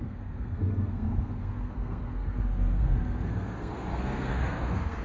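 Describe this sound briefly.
Street traffic: a car passes by.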